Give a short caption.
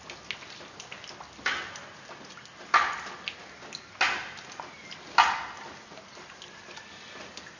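Water drops dripping: a faint patter for most of the time.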